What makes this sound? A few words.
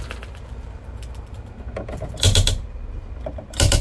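circuit breaker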